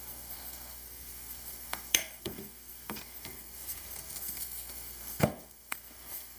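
Glue-coated wooden spindle being fitted back into an antique rocking chair's seat rail: a few light wooden knocks and clicks, then one sharp, louder knock near the end as it is seated, over a steady low hum.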